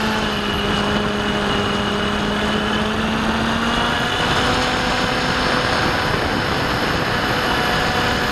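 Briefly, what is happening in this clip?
Bixler v1.1 RC plane's electric motor and pusher propeller, heard from the camera on board the plane: a steady whine with wind rush.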